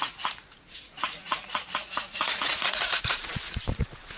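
Airsoft electric guns firing: runs of quick, evenly spaced shots in several bursts, with a few duller knocks near the end.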